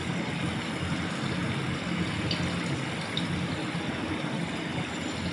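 Mini potato singaras deep-frying in oil: a faint, steady bubbling sizzle. Two faint ticks about two and a half seconds in.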